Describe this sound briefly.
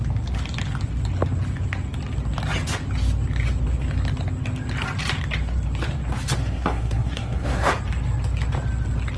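Many cats crunching dry kibble together: a dense crackle of small clicks with a few louder clicks, over a steady low rumble.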